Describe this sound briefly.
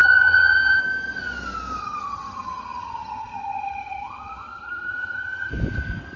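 Fire truck mechanical siren wailing.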